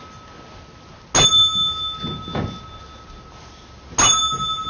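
A small bell struck twice, about three seconds apart. Each is a sharp ding that rings on for a couple of seconds, and a few faint knocks fall between them.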